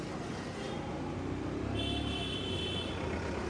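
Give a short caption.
Busy city street traffic heard from a moving motorbike: steady engine and road noise, with vehicle horns honking several times.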